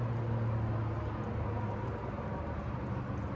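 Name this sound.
wind noise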